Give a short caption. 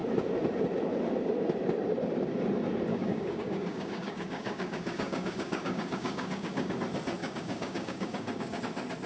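GWR Castle-class 4-6-0 steam locomotive 5029 Nunney Castle and its train of coaches passing at speed, with steady wheel clatter over the rail joints.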